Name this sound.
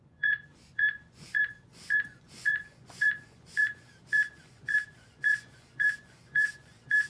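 AED metronome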